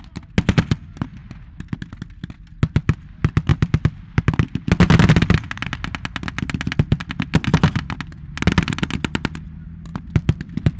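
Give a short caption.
Bursts of blank-firing machine guns and rifles.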